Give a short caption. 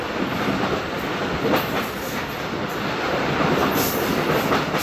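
Moving train heard from a passenger coach: a steady loud rumble of wheels running on the rails, with scattered clatters.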